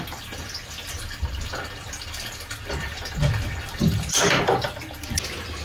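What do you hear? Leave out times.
Wire strippers working electrical wire.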